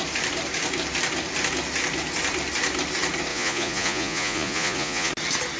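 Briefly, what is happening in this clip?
Paper folding machine running steadily, its rollers, feeder and knife-fold unit giving a continuous mechanical whir with a fast, regular ticking as sheets pass through.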